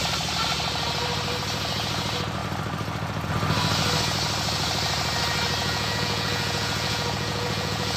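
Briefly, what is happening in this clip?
Homemade engine-driven circular sawmill ripping waru (sea hibiscus) timber.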